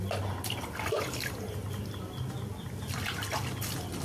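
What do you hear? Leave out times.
Bath water splashing and dripping in a plastic tub as a hand scoops it over a baby monkey.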